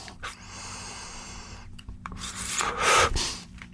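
A faint, slow draw of breath through a Crafty Plus portable vaporizer, then a breathy exhale of the vapour about three seconds in.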